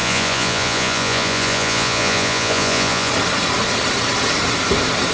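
Kitchen faucet running a steady stream of water into a partly filled pot in a stainless steel sink, with one light knock about five seconds in.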